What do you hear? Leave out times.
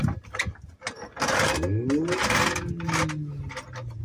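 Pittsburgh hydraulic floor jack being pumped by its long handle, clicking with each stroke as it lifts the car.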